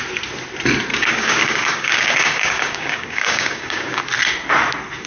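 Dry crackling and crinkling rustle close to the microphone, in irregular bursts, loudest about two seconds in.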